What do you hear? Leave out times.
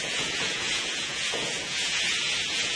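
A small hand-held pad rubbed over a painted plaster wall while working a decorative patiflor finish: a steady, scratchy rubbing.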